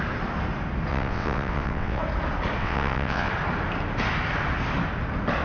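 Ice hockey rink din: crowd voices and a steady noisy rush, broken by a few sharp knocks of stick or puck play.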